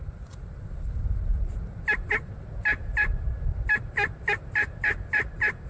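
A series of wild turkey yelps: two pairs of short notes, then a run of about eight evenly spaced yelps at roughly three a second, loud and close.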